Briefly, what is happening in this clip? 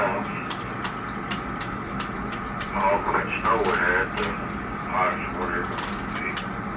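Voices of radio amateurs received over a 2-meter FM repeater on an RTL-SDR receiver and played through a speaker: thin, narrow-band radio speech in several spells, over a steady background noise.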